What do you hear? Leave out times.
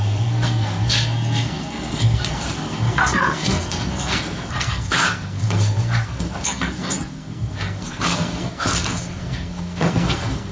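A small dog making play noises while tussling with a cat: low stretches that come and go, short yips and a brief whine, among scuffling sounds.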